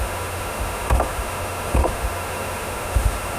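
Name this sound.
keyboard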